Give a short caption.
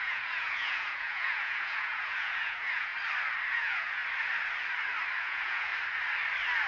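A colony of cliff swallows calling all at once: a dense, unbroken chorus of many short, downslurred calls overlapping. The birds are stirred up by the disturbance at their nests.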